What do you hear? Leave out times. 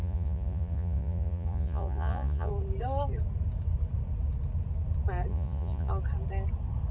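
Steady low rumble of a bus's engine and tyres heard from inside the cabin as it drives.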